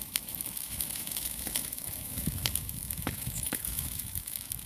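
Open fire of pine needles and brush crackling, with a handful of sharp pops scattered through it as the oil-laden needles catch, over a low rumble of wind on the microphone.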